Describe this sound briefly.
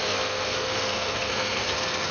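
SOOSAN STD11 hydraulic crawler drill rig running steadily during rod changing: an even mechanical hiss-like noise with a steady mid-pitched whine, without distinct knocks.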